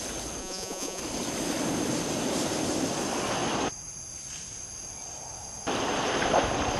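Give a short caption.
Steady rushing outdoor noise of wind on the microphone.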